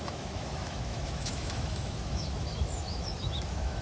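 Outdoor background: a steady low rumble, with a few faint, short high bird chirps about two and a half to three and a half seconds in.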